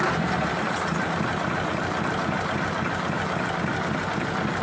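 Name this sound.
diesel engine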